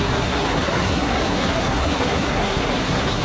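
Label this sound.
rain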